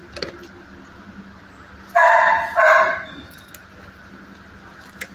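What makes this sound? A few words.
dog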